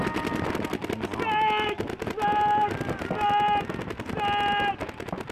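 Many paintball markers firing rapidly as a point starts, a dense stream of pops throughout. Over the shooting a horn holds a tone for about a second, then sounds four short, loud blasts about once a second.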